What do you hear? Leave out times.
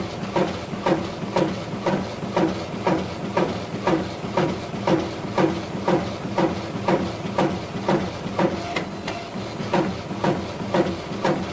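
UV pen printer printing.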